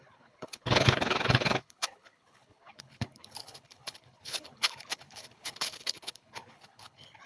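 Thin clear plastic film being pulled off a leather boot and handled: a loud rustling burst lasting about a second, starting about a second in, then scattered crinkling as the sheet is handled.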